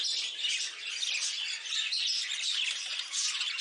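Budgerigars chattering and warbling, an unbroken run of quick chirps and squawks.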